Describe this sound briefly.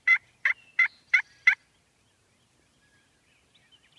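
Turkey yelping.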